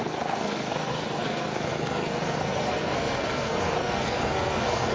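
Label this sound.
aircraft engine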